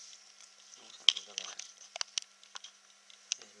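A puppy eating from a ceramic bowl: irregular sharp clicks and crunches of food and bowl, the loudest about a second in.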